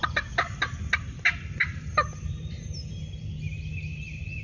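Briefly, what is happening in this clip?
Turkey calling.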